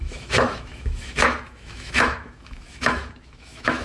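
Chef's knife slicing a Korean green onion (daepa) into rounds on a wooden cutting board: five sharp knife strikes on the board, evenly spaced about one every 0.8 seconds.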